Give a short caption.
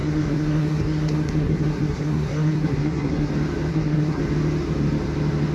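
A small fishing boat's motor running steadily under way at a constant pitch, with water rushing along the hull.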